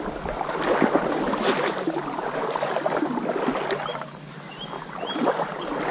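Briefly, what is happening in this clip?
A topwater prop lure being reeled across the river surface.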